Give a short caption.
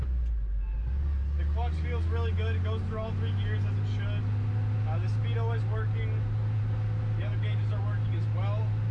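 1954 Willys pickup driving, heard from inside the cab.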